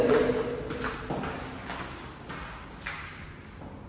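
Footsteps of heeled sandals clicking on a tiled floor, about two steps a second, growing fainter.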